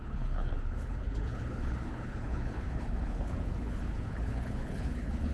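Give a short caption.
Street traffic: engines and tyres of passing cars and vans running steadily under a deep low rumble.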